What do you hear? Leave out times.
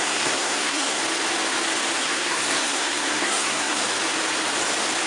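Vacuum cleaner running steadily, its hose nozzle sucking up rolled oats and small grains, which rattle and crackle as they are drawn into the hose.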